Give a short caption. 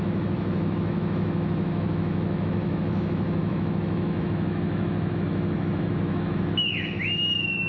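Steady diesel engine drone of the waiting train.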